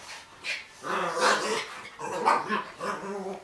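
A Dogo Argentino and a Maltese play-fighting, growling and barking in a run of short bursts.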